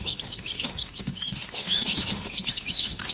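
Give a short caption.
A brood of baby chicks and guinea fowl keets peeping constantly, many short high chirps overlapping, with a few soft knocks now and then.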